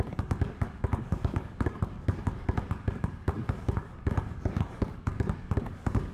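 Three basketballs dribbled hard and low on a hardwood court, in place, between the legs and crossing over: quick sharp bounces, several a second, falling out of step with one another.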